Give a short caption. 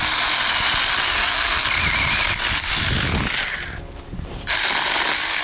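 Saker 4-inch mini cordless electric chainsaw running at speed, its chain and motor giving a loud, steady whine.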